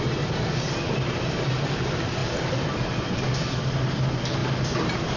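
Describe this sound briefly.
Burger buns toasting in hot oil on a flat-top griddle, sizzling steadily over a constant low hum.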